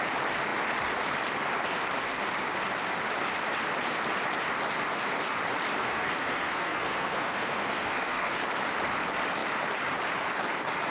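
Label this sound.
applause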